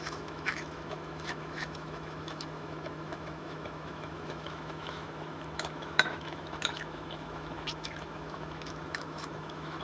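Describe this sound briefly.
Close-miked eating of chicken curry, rice and fried breaded chicken katsu: chewing and biting with occasional crunches, and scattered sharp clinks of a spoon against ceramic bowls. A steady low hum runs underneath.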